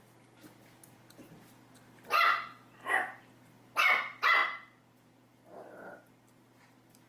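Excited Pomeranian puppy barking at its ball: four short, high barks starting about two seconds in, the last two close together, then a softer, lower bark about a second later.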